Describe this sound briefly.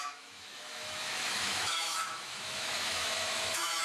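Angle grinder grinding on a steel oil drum. Its whine sags in pitch and recovers as the disc bites and eases, with many short breaks where it lifts off the metal.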